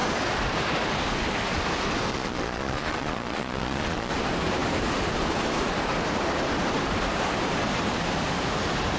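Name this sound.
ocean waves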